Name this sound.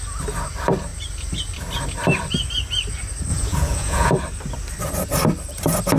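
knife chopping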